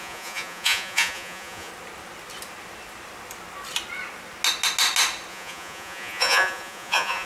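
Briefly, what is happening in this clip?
Perforated metal ladle (jhara) being tapped over a wok of hot oil to drop besan batter through as boondi: scattered sharp metal clinks.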